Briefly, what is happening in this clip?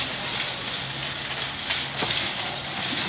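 Metal shopping carts rattling and clattering as they roll over asphalt, a dense run of clinks and knocks.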